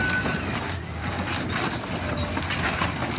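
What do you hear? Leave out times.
Caterpillar crawler bulldozer running over a car, its diesel engine labouring while sheet metal and glass crunch and crack under the tracks.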